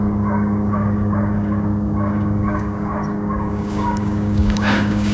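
Hunting hounds baying at a distance while running a deer, in short scattered calls, over a steady low hum. From about the middle on, footsteps crunch through dry grass.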